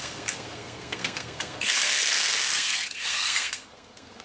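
A few light clicks, then an impact wrench runs in a loud burst of about a second on the rear axle nut of a Polaris RZR Turbo, followed by a second, shorter burst as the nut is worked off.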